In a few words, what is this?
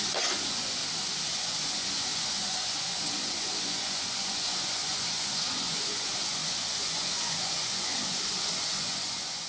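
deep frying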